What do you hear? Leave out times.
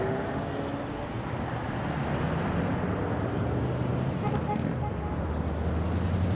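A line of cars, Jeeps and pickup trucks driving past one after another, engines running and tyres on the road, the engine notes rising and falling as each vehicle passes.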